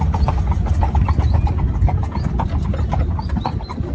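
A carriage horse's hooves clip-clopping in a quick, uneven run of knocks over a steady low rumble from the carriage.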